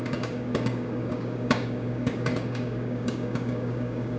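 Popcorn popping inside a running Samsung microwave oven: scattered sharp pops, a couple a second, over the oven's steady hum. The oven starts beeping at the very end as its timer runs out.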